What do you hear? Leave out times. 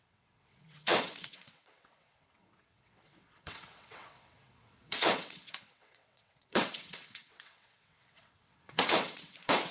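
AR-15 rifle firing single shots in slow semi-automatic fire.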